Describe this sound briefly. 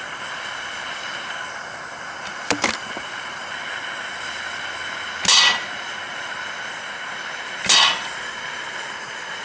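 Arrows from a bow striking a target.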